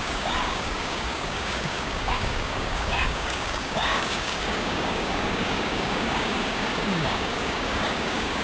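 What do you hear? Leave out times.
Steady rushing noise of flowing water, with a scattering of faint short calls over it.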